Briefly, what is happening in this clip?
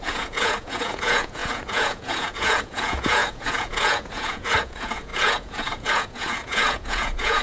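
Wooden-framed bow saw cutting through a mossy branch with quick, steady back-and-forth strokes.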